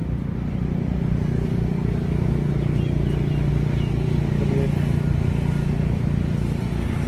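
Steady low rumble of a motor vehicle's engine, swelling toward the middle and easing off slightly near the end.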